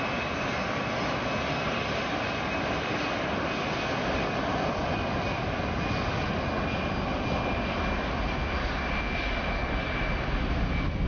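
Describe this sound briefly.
Airbus A320's twin jet engines spooling up for takeoff.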